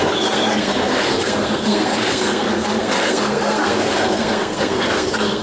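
Hand-milking a cow: streams of milk squirting into a plastic bucket of milk, a short hissing squirt about twice a second as the hands alternate on the teats.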